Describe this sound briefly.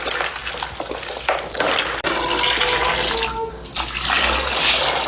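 Hands squeezing and kneading açaí berries in water in a plastic basin to rub the pulp off the seeds: uneven wet sloshing and squelching, with a few sharp clicks scattered through.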